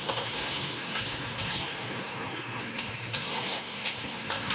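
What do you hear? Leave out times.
Chopped onion, chili and carrot sizzling in a stainless steel wok with a steady high hiss, while a spatula stirs and scrapes them.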